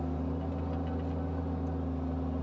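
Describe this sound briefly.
Bobcat E45 mini excavator's diesel engine running steadily, heard from inside the cab.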